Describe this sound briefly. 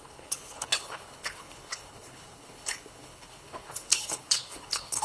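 Close-miked chewing and wet mouth sounds of a person eating rice and pork.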